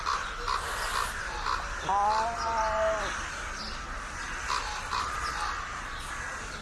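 Sand cat giving one drawn-out, meow-like call about a second long, a little before the middle, its pitch rising at the start and sagging at the end. Behind it, a steady hiss with faint short chirps repeating every half second or so.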